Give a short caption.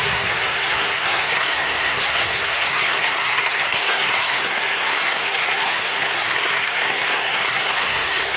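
Water running steadily in a stone-lined irrigation ditch (acequia), spilling down a small drop in the channel.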